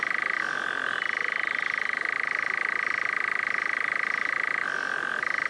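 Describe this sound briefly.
European nightjar churring.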